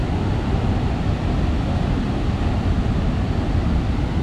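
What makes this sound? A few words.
waterfall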